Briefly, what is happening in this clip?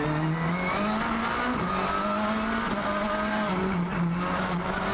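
Suzuki Swift R+ EVO rally car engine heard onboard under hard acceleration, the revs climbing and dropping back with each gear change.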